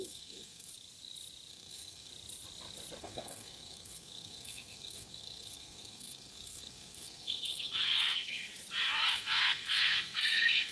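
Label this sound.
crickets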